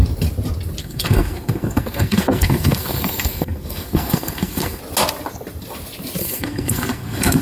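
Scattered knocks and footfalls on a boat's deck and in an inflatable dinghy as a man and a dog move about and climb down into the dinghy, with a low rumble underneath. The loudest knock comes about four and a half seconds in, and it grows quieter near the end.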